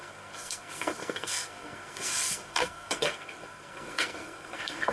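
Plastic lap desk being handled and shifted on a table: a scattering of light clicks and knocks, about half a dozen, with a brief soft rustle a little over two seconds in.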